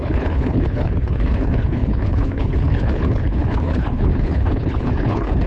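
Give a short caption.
Wind buffeting the microphone of a mountain bike rider, with the steady rush of riding along a trail.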